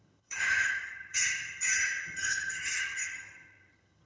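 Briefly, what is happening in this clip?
Close-miked chewing of a mouthful of food.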